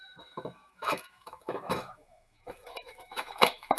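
Cardboard boxes of 2020 Bowman trading cards being handled and shuffled about on a table: an irregular run of scrapes, taps and crinkles, loudest near the end as a Mega Box is picked up to be opened.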